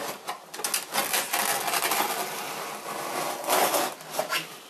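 Utility knife blade slicing through foam, a scratchy, crackling rasp. It runs for a few seconds, then comes back in a shorter stroke near the end.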